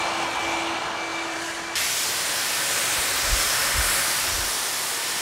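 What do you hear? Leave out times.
Hot-air brush hair dryers (a Revlon One-Step Volumizer and a Dyson Airwrap with its smoothing brush) blowing air through hair: a steady rushing hiss.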